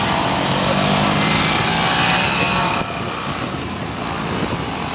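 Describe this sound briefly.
Small two-stroke mopeds riding off one after another, engines running and pulling away.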